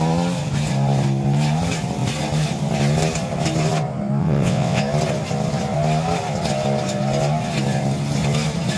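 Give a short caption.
Backpack brush cutter engine running under load as it cuts weeds and grass, its pitch rising and falling over and over as the throttle is worked.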